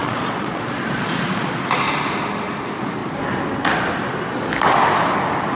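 Three sharp clacks of hockey sticks and puck, about two seconds apart and the last one the loudest, each ringing out in the echo of an indoor ice rink over a steady scrape of skates on ice.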